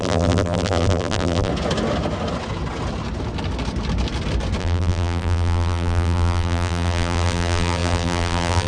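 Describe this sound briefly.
Automatic car wash heard from inside the car's cabin.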